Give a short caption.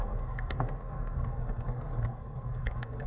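Wind rushing over a bike-mounted action camera's microphone while riding in a racing pack, a steady low rumble with scattered clicks and rattles from the bicycle.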